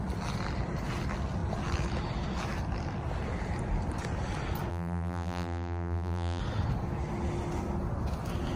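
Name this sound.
ambient noise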